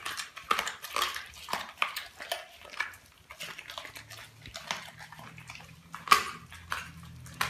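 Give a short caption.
Doberman chewing a whole raw tilapia, with many sharp, irregular crunches.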